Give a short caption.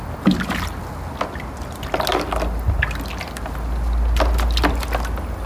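Scattered light splashes and drips of water in a shallow plastic paddling pool.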